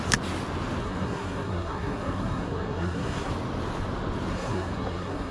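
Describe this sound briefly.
Wind buffeting the microphone, a steady rumbling rush.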